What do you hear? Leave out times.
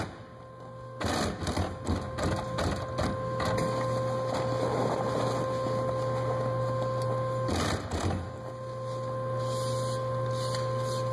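Industrial sewing machine stitching heavy vinyl. A steady motor hum runs under short, loud bursts of clattering stitching.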